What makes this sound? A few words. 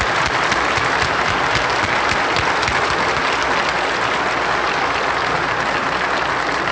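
applause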